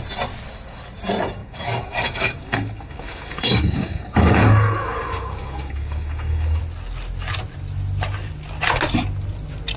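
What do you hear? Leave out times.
Crickets trilling steadily at night, with a few sharp knocks and scrapes of a metal snake hook probing a crack in a brick wall.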